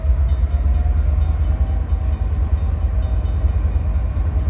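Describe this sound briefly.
Norfolk Southern freight train approaching and passing, its diesel-electric locomotives, an EMD GP38-2 in the lead with two GP60s behind, rumbling steadily.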